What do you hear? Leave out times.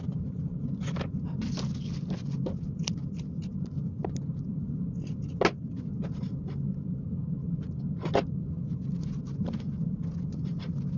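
A steady low rumble, with scattered sharp clicks and taps from twigs, fabric and a glue gun being handled on a wooden worktable.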